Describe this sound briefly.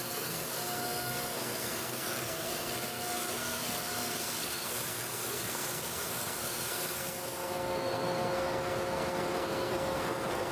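KOMO CNC router cutting UHMW plastic sheet: a steady spindle whine with the hiss of cutting and dust extraction.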